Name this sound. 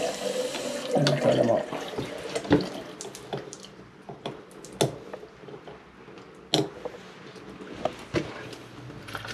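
shower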